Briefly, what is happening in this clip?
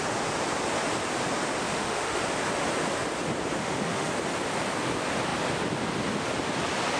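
Steady rush of fast-flowing, flood-swollen river water, with wind on the microphone.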